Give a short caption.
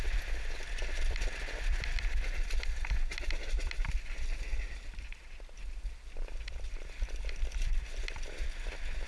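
Downhill mountain bike rattling over a loose, rocky trail at speed, with frequent sharp knocks as the wheels hit stones, all under heavy wind rumble on the action-camera microphone.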